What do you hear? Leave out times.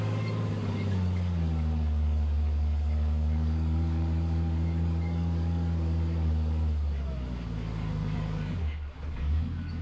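Jeep rock crawler's engine running low.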